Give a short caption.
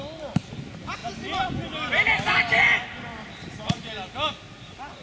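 Football players shouting calls across the pitch.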